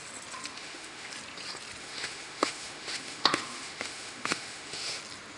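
A metal spoon stirring a thick, wet walnut, onion and egg mixture in a stainless steel bowl, with squelching mixing and half a dozen sharp clinks where the spoon strikes the bowl's side.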